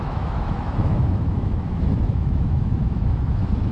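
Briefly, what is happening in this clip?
Steady low rumble of vehicle and road noise while moving.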